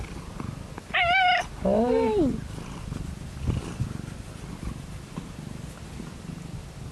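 A cat purring while being stroked, with two short meows about a second in: a high one with a wavering pitch, then a lower one that rises and falls.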